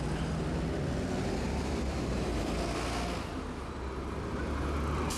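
Heavy traffic on a many-lane city avenue: cars and city buses running past in a steady rumble, with one vehicle swelling louder and fading about three seconds in. A short hiss comes near the end.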